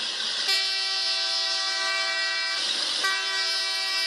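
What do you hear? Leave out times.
Rail-mounted brush-cutter maintenance vehicle approaching, its engine noise growing louder.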